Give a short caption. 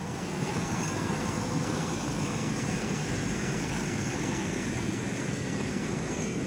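Zoo toy train running past with its open passenger carriages: a steady noise of the train and its wheels on the rails.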